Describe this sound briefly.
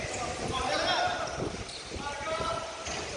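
Indoor basketball game sounds: a basketball bouncing and players' feet on the hardwood court.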